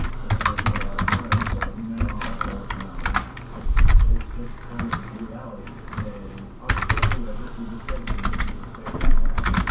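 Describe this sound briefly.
Computer keyboard typing: key clicks in short bursts with pauses between them, as a name is typed in.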